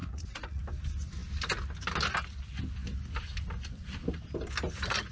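Clicks, knocks and rattles from a portable folding solar panel's metal frame as it is opened and its stand legs are set out, the loudest about two seconds in and about five seconds in, over a steady low rumble.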